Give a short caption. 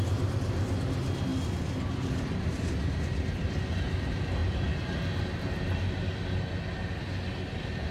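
A group of BNSF diesel-electric freight locomotives passing close under power, their engines running loud and deep with a higher steady whine over them.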